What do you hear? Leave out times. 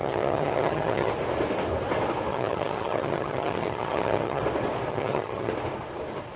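Train hauled by a 36 class steam locomotive running.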